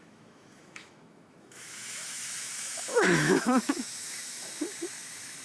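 Soda-and-Mentos geyser spraying out of a bottle through a geyser cap: a hiss of fizzing spray starts suddenly about one and a half seconds in and slowly fades away. A loud, excited shout rises over the spray about a second and a half after it starts.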